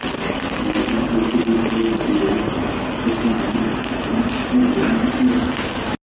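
Egg-dipped bread frying in a non-stick pan: a soft, steady sizzle with scattered small pops, over a faint low hum. The sound cuts off suddenly near the end.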